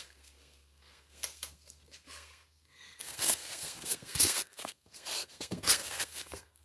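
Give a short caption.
A dog panting while its paws are wiped with a towel, with irregular scuffs and rustles of fur and cloth close to the microphone.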